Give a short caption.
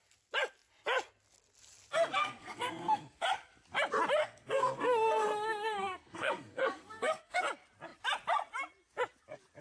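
Several dogs barking and yipping in a scuffle, in quick sharp barks.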